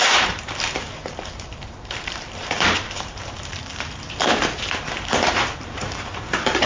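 Packaging wrap being crinkled and torn open by hand, in about five short bursts of rustling.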